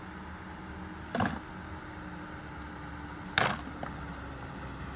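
Black plastic rubbish bag rustling twice in short crinkling bursts as litter is dropped into it, the second louder, over a low steady background hum.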